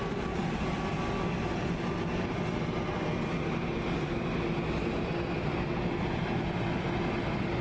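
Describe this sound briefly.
Metra commuter train of bi-level gallery cars coming to a stop at the platform.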